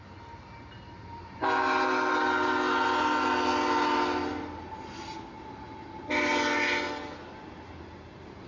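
BNSF freight locomotive's multi-note air horn sounding a long blast and then a short one, part of the long-long-short-long signal for a grade crossing. The train's steady low rumble runs underneath as the locomotives and cars roll by.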